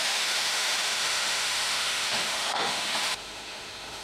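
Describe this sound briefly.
Hot oil tempering sizzling as cooked toor dal is poured into the pan.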